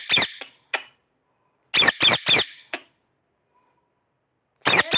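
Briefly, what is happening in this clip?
Indian ringneck parakeet screeching in clusters of three or four short, harsh squawks.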